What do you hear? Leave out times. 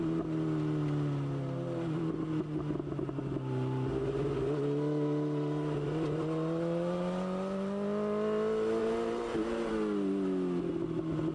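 BMW S1000XR motorcycle's inline-four engine running under way. Its pitch rises and falls with the throttle.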